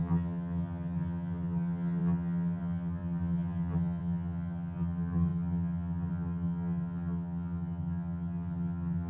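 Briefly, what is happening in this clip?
Kubota L2501 compact tractor's three-cylinder diesel engine running steadily as it pulls a box blade through dirt, with a few sharp knocks and clanks.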